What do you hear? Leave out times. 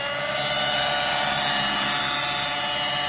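Align T-Rex 600 Nitro RC helicopter's two-stroke glow engine and rotor running in flight.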